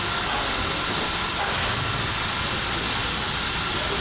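LMS Black Five steam locomotive standing still and simmering, with a steady hiss of steam. A few short clicks or knocks come about half a second in, again after a second and a half, and near the end.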